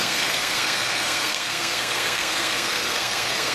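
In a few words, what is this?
frying chicken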